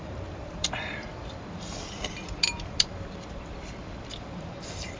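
Tableware clinking at a meal: a few sharp clinks, about a second in and twice near the three-second mark, two of them ringing briefly like glass or china.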